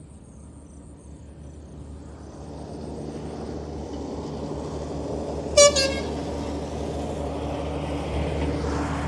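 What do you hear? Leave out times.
Motor vehicle engines passing on a nearby road.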